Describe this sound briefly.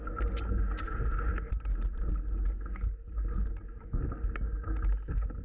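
Mountain bike riding over a rough dirt track, picked up by a camera mounted on the bike.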